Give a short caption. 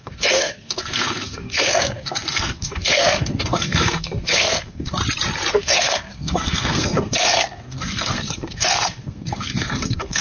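Water poured from a plastic bucket into a plastic barrel of pigeon manure, splashing into it.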